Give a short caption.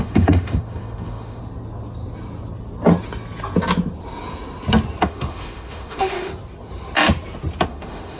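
Irregular light clicks and knocks of hands working at a panel-mounted battery monitor, pressing its buttons and handling the unit.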